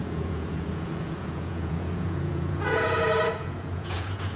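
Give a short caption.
Stick welding on a truck's steel rear axle housing.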